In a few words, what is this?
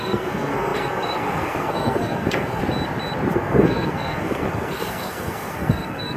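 traffic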